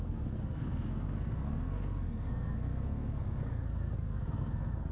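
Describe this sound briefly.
BMW R1200 GS Adventure's boxer-twin engine running steadily at low speed, a continuous low rumble with fast, even firing pulses.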